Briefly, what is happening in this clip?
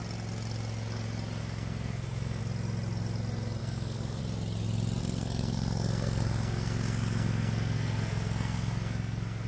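A 25 hp Murray Performance GT garden tractor engine running steadily as the tractor is driven along.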